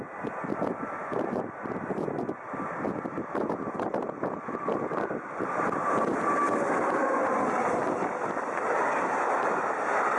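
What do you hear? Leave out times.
Freight train of tank wagons approaching and passing on an electrified line.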